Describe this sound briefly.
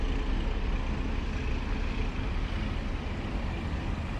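Road traffic passing on a city avenue: vehicle engines and tyre noise with a steady deep rumble.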